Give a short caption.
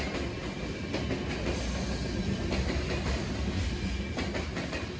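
Freight train of covered hopper cars rolling past close by: a steady rumble of wheels on rail with a dense run of clicks and clacks as the wheels pass over rail joints.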